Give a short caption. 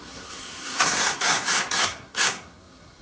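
Cordless impact driver driving screws through corrugated metal roofing panels, in short loud bursts.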